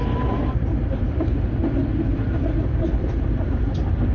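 Prague tram running along its line: a steady low rumble, with a motor whine rising in pitch that stops under a second in, and a few faint clicks.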